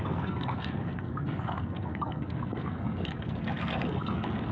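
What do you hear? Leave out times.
Wading through shallow sea water: steady sloshing and swishing of legs moving through the water, with scattered small splashes and drips.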